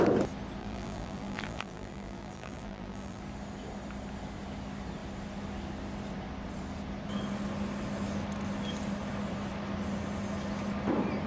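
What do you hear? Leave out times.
Aerosol spray paint cans hissing in short bursts, with a few sharp knocks.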